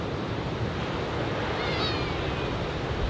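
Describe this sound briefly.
Chest-high typhoon swell breaking on a sandy beach, a continuous wash of surf.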